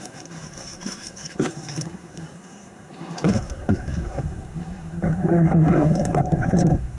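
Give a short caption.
A few sharp knocks.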